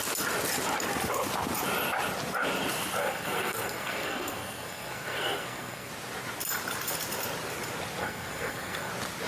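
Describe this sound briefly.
Huskies running and playing in grass: quick, irregular paw thuds and scuffling.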